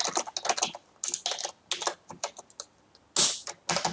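Computer keyboard typing: a quick run of keystrokes that thins out after about a second into scattered single key presses, with one louder key strike a little before the end.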